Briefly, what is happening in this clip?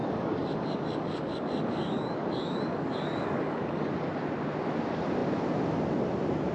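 Ocean surf breaking and washing up a sandy beach, a steady rushing.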